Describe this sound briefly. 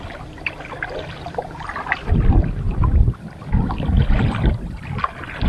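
Shallow water sloshing and splashing around legs wading through it, with gusts of wind buffeting the microphone.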